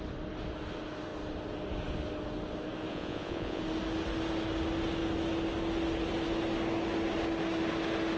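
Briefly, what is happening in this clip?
Semi-trucks driving past close by: a steady diesel engine drone whose pitch slowly rises as they accelerate, over tyre and road noise.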